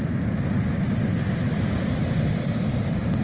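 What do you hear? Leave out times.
Distant ocean surf: a steady, even rumble of waves breaking far out.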